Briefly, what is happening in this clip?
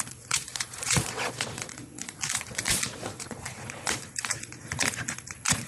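Small campfire of split wood and kindling crackling, with sharp irregular pops and snaps.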